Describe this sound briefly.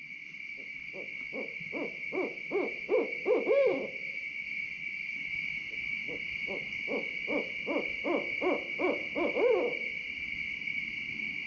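Owls calling.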